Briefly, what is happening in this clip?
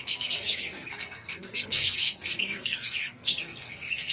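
Many caged birds chirping and calling at once in a dense, unbroken chatter.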